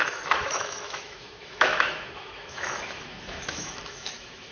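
A few sharp knocks and clacks of a hard plastic toy dump truck being handled and set down on a wooden floor, the loudest near the start and about two seconds in.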